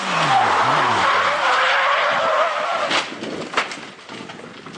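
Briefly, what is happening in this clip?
Renault 5 rally car's engine running, its revs dropping in steps as it brakes into a bend.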